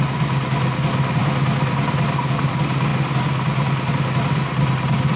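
Four-cylinder motorcycle engine idling steadily while hooked to vacuum gauges for carburetor synchronization; three of its four carburetors are nearly balanced and one is slightly off.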